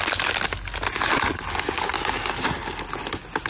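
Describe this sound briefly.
A toy gun's plastic blister pack and cardboard backing card being torn open by hand: plastic crinkling and card ripping.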